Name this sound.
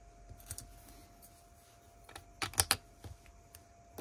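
Lego bricks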